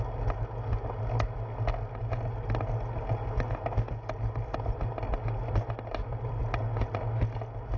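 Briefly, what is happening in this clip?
Bicycle rolling over a concrete path, heard through a handlebar-mounted GoPro Hero 4: a steady rumble and rattle from the tyres and the mount, with frequent small knocks from bumps and slab joints.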